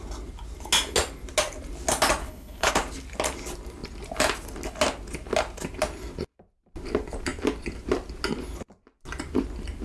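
Close-miked biting and chewing of a hollow white chocolate egg shell: a dense run of crisp cracks and crunches as the hard chocolate breaks between the teeth. Two short gaps of dead silence break it about six and a half and nine seconds in.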